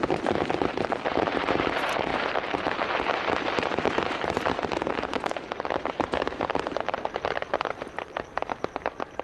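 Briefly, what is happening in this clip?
Fireworks crackling.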